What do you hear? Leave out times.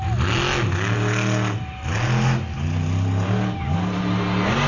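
Grinder monster truck's engine revving hard, its pitch climbing and dropping in repeated surges as the truck is driven around the arena.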